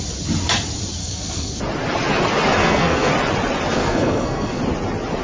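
Two sharp knocks, then from about one and a half seconds in, ocean surf breaking and washing up a sand beach, a steady rushing that cuts off suddenly near the end.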